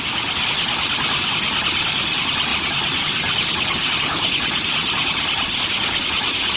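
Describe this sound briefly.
Breakdown in an industrial techno DJ mix: the kick and bass drop out, leaving a steady, grainy, engine-like noise drone strongest in the upper mids.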